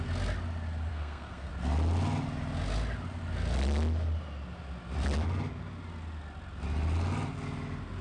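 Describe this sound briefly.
Big diesel engines of tracked armoured vehicles idling and revving up and down again and again, with sharp clacks between the revs.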